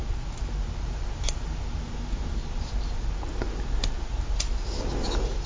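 A handful of light, scattered clicks from handling a brass Yale mortise cylinder and its plug follower, over a low, steady hum.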